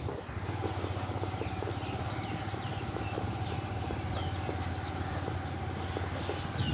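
Motorcycle engine running steadily at low cruising speed, heard from the rider's seat: a constant low hum with rapid even pulses, and a faint steady whine above it.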